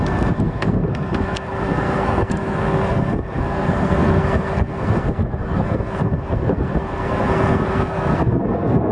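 Mercedes-Benz 2429 concrete pump truck running steadily with its Schwing boom raised, a continuous mechanical rumble with a steady whine that cuts off about 8 seconds in.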